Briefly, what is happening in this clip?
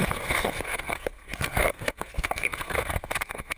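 GoPro camera rattling and knocking in its loose mount on a whippet's back as the dog moves, a fast, irregular clatter with rubbing noise.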